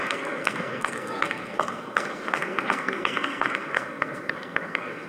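Celluloid table tennis ball bouncing repeatedly, sharp pinging clicks about three a second for roughly four seconds, over light applause that dies away.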